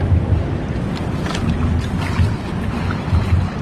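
Shallow water sloshing and splashing as a person wades through muddy swamp water, with irregular low rumbling and a few faint clicks.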